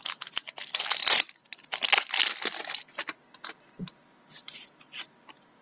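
Hockey card packs being opened and handled by hand: the wrappers crinkle and tear in two dense bursts about a second long each, then scattered light flicks and clicks of cards.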